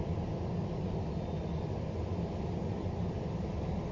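Steady low hum inside a Bombardier-built Queensland Rail NGR electric train car standing at a platform with its doors closed: the train's onboard equipment running while it waits.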